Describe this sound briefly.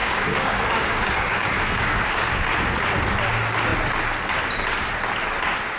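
Concert hall audience applauding.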